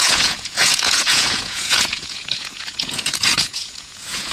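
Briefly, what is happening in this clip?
Kithul palm flower strands and a cloth sack rustling, crunching and tearing as the flower cluster is cut and gathered into the sack by hand.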